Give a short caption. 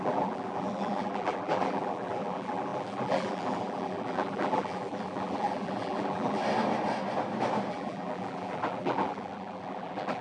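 Interior running noise of a JR Kyushu 305 series electric train, heard inside its motor car at speed.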